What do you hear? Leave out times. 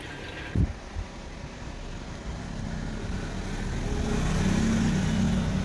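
Engine oil from a Royal Enfield Classic 350 pouring steadily out of the sump drain into a metal dish.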